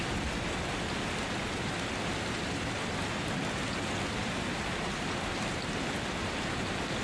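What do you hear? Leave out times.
Steady rain falling into standing water, drops splashing on the surface.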